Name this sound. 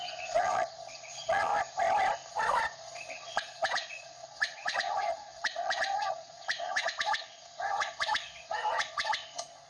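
quail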